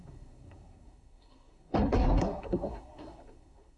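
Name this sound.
car interior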